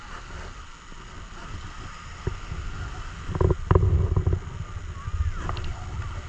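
Wind buffeting the camera microphone: an uneven low rumble that gusts louder about halfway through.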